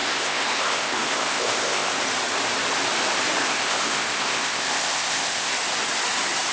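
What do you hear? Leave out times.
Rushing water: a loud, steady hiss of falling and splashing water with no breaks.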